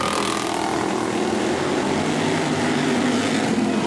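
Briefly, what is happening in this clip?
Several outlaw-class racing lawnmowers running hard around a dirt oval, their small engines revving up and down through the turns.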